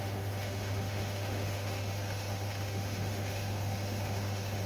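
Plastic bottle shredder machine running with a steady low hum, working through a bottle that has been fed in.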